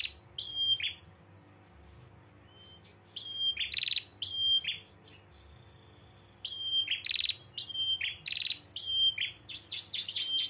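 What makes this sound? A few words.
bird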